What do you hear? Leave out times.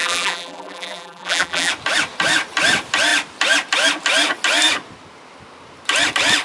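Cordless drill driving a screw through a 2x4 post into a wooden pallet.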